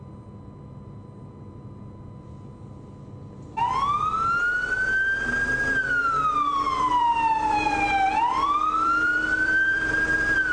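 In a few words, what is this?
police siren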